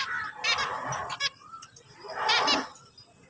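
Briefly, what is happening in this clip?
Zebra finches singing and calling: about five bursts of quick, repeated pitched notes separated by short pauses.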